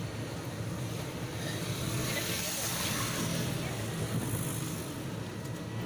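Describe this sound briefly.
Steady low rumble and wind noise of an open-sided motor vehicle on the move.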